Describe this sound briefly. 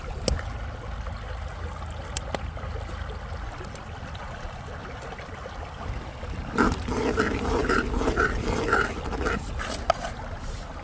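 A stream running steadily, with scattered sharp clinks of a metal ladle against the cooking pot and plate as rice and curry are served.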